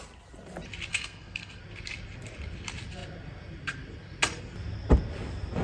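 Clicks and rattles of a handheld propane gas torch being handled, a sharp pop about four and a half seconds in as it lights, then the flame starting up with a low rumble.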